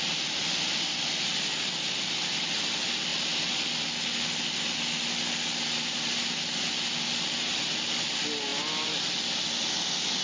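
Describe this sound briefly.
Steady cabin drone of a small propeller aircraft in flight: the piston engine and propeller run at a constant pitch, heard from inside the cabin.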